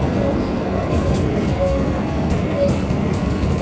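Cabin noise of an EDI Comeng electric suburban train running at speed: a steady rumble of wheels on rail with light clicks and brief faint whines.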